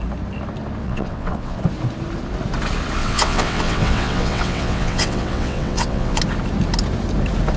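Off-road 4x4's engine running at a low, steady speed, heard from inside the cab as it crawls a rough dirt trail. Sharp knocks and rattles from the cab over bumps stand out over it, the clearest about three and four and a half seconds in.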